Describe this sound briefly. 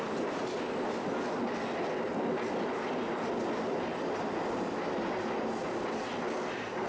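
A Pullman-Standard R46 subway train pulls into an underground station.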